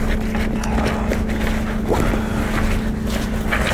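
Compression sack being opened and handled: soft fabric rustling with scattered small clicks and taps as its straps and lid are worked loose, over a faint steady hum.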